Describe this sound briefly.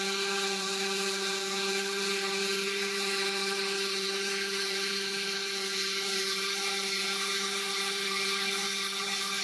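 Fox .15 model aero engine converted to diesel running with a Davis Diesel head on ether-kerosene fuel, spinning a 9x4 propeller at a steady high-speed buzz.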